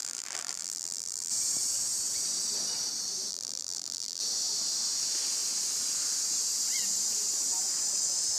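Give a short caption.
A steady, high-pitched chorus of insects droning without pause.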